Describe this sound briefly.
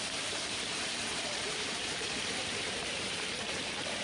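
A rocky mountain stream rushing steadily over stones.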